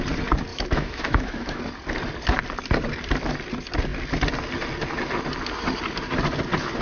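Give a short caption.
Transition Sentinel 29er full-suspension mountain bike riding down a rough dirt trail: steady rushing tyre noise with many irregular knocks and clatters as it hits bumps.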